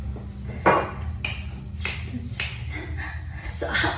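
A handful of light knocks and taps from a plastic cooking-oil bottle being handled and set down on a kitchen counter, the sharpest about a second in. A steady low hum runs underneath.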